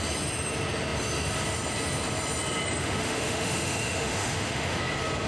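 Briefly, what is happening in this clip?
Intermodal freight train's flatcars carrying truck trailers rolling past on a tight curve, a loud steady rumble of wheels on rail. Steel wheel flanges squeal against the curved rail.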